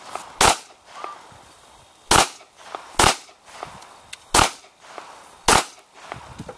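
Ruger SR9 9mm pistol firing six shots, roughly in pairs about a second apart with short pauses between the pairs. Each shot is a sharp crack.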